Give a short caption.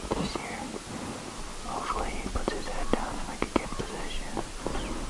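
A person whispering in short, broken phrases.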